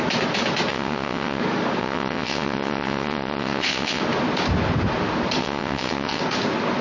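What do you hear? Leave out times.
Irregular, scattered clicks of computer keys over a steady background hiss.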